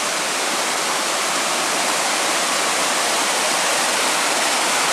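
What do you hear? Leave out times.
Steady rush of stream water flowing over rocks, growing gradually louder.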